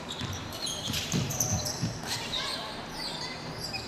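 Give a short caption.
Basketball game play on a hardwood gym floor: the ball bouncing in dull thumps and sneakers squeaking in short high chirps, echoing in a large gym.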